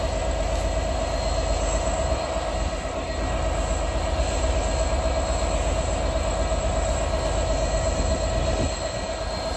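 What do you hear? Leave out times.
Freightliner Class 66 diesel locomotive's two-stroke V12 engine running with a steady low rumble as the locomotive creeps slowly past, with a steady mid-pitched whine over it.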